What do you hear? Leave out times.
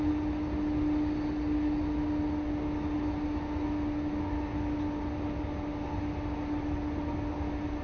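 Joban Line Rapid commuter train running at steady speed, heard inside the passenger car.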